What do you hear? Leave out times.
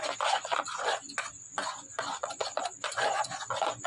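Fingers mixing a thick gram-flour and cornflour batter in an aluminium bowl, with quick, uneven scraping strokes against the metal.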